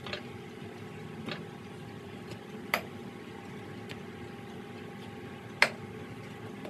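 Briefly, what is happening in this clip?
Metal kitchen utensils clinking now and then against dishes, about ten short sharp clicks spread out over a steady low hum.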